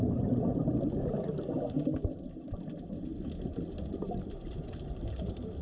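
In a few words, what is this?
scuba bubbles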